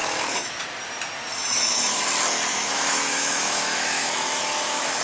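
A power tool's motor running at a steady pitch, cutting out about half a second in and starting again about one and a half seconds in.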